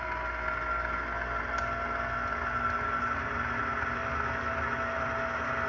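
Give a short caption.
Electric lever-arm citrus juicer's motor whirring as the reamer cone spins under a pressed citrus half.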